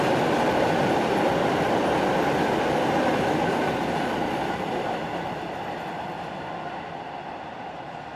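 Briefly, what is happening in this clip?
A freight train of open hopper wagons runs past on the track, its wheels rumbling and clattering on the rails.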